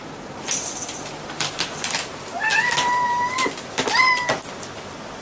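A cat meows twice, first a meow of about a second that rises and then holds, then a short one, with light clicks and taps scattered around them.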